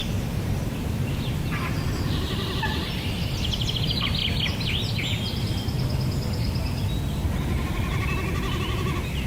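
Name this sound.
songbird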